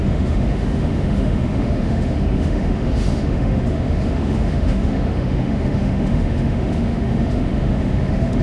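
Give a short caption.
Steady low rumble inside the cabin of an Airbus A350 taxiing.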